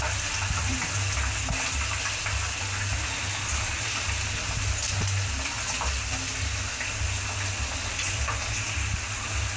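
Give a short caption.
A pan of masala sauce sizzling steadily on a gas stove as fried potato chips are tipped into it, with scattered light clicks and taps from the chips and utensils.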